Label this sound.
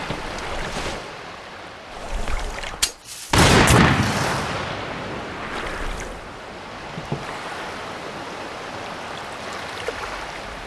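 gunshot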